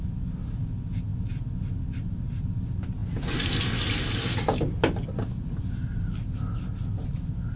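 Bathroom sink tap running for about a second and a half, water rushing into the basin, followed by a couple of short splashes; otherwise a low steady room hum.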